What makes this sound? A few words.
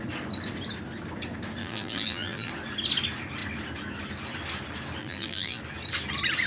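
siskin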